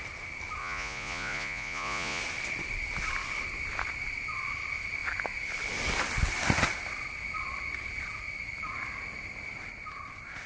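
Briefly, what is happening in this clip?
Outdoor ambience of a steady, high insect drone at two pitches.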